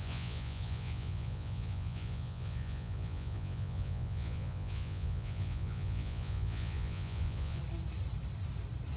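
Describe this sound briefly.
A steady, high-pitched insect chorus, unchanging in pitch or level, over a low rumble, with a few faint clicks.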